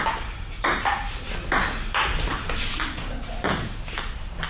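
Table tennis rally: the ball clicking off the paddles and the table, about ten sharp taps at uneven spacing, roughly two a second.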